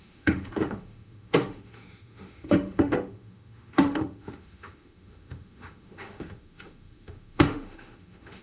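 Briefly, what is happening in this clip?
Fuel sender cover plate being handled and set down over the studs of a metal fuel tank's sender flange: a series of irregular sharp knocks and clacks, metal against metal.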